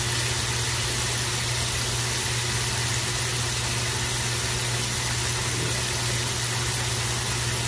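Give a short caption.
Ground beef patties sizzling steadily in hot olive oil in a large steel pot, over a constant low hum.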